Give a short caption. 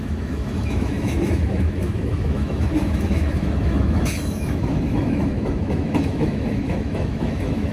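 Freight cars of a passing train (covered hoppers and tank cars) rolling by close at speed: a steady, loud rumble of steel wheels on rail with clickety-clack.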